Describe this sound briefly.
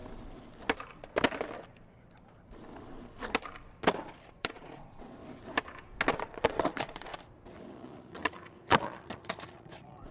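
Skateboard on asphalt: repeated sharp pops and clacks as the board is snapped off the nose, flipped and lands or clatters down on the pavement, with wheels rolling between impacts. These are nollie varial kickflip attempts on flat ground.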